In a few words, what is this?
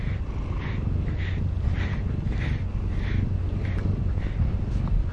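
cat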